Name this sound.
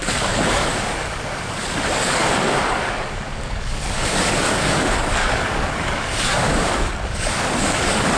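waves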